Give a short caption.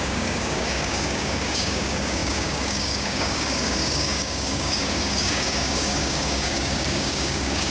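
Meat sizzling on a tabletop Korean barbecue grill, a steady crackling hiss over a low steady hum, with a few scattered clicks.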